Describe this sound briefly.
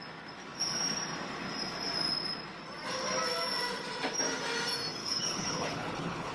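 A diesel-hauled passenger train running past close by, its coaches giving a steady loud rumble.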